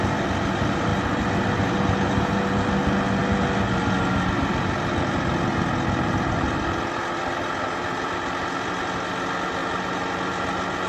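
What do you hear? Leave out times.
Heavy eight-wheel dump truck's diesel engine running steadily as the loaded truck reverses.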